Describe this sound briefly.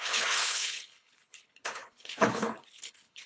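Brass cartridge cases rattling and clinking in a hard-plastic shell sorter tray shaken inside a five-gallon bucket, so that the smaller cases fall through its grooves. Scattered clinks come first.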